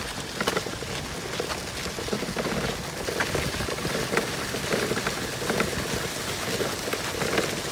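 Footsteps and stroller wheels crunching over a dry dirt trail covered in pine needles: a steady run of small, irregular crunches and ticks.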